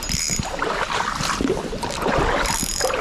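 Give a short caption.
Rustling and footsteps through dry grass and brush on a riverbank, with scuffs and knocks of handling noise close to the microphone.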